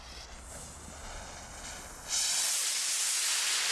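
A Weco Targa 'Rebel' firework rocket's fuse sputtering, then a little over two seconds in the rocket motor ignites and lifts off with a sudden loud rushing hiss that carries on as it climbs.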